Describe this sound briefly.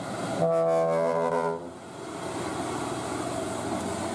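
Trumpet air horn on a Mitsubishi Fuso dump truck blown in blasts.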